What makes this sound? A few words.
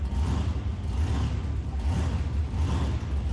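truck engine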